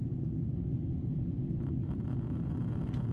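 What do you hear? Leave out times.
Airliner cabin noise in flight.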